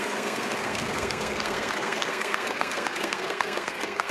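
Studio audience applauding steadily while the Wheel of Fortune wheel spins, its rubber pointer clicking against the wheel's pegs; the separate clicks stand out more near the end as the wheel slows.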